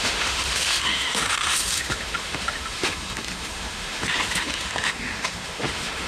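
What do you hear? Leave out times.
Footsteps crunching on shingle pebbles, many short sharp crunches, over wind on the microphone and small waves washing on the shore.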